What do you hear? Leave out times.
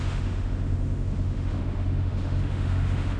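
Sailing yacht's inboard engine running at a steady speed, a low even hum, with wind and water noise rising and falling over it.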